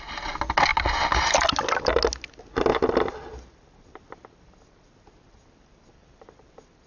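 An action camera being plunged into a river on a selfie stick: for about four seconds water splashes and rushes over its microphone with crackling knocks. Then the sound goes very quiet and muffled, with only faint scattered ticks, as the camera sits underwater.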